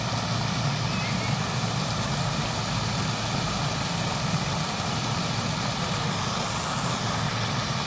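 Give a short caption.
Park fountain with many jets splashing into a round stone basin, a steady rush of falling water.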